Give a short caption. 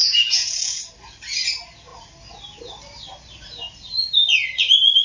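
Pied bushchat (decu) singing.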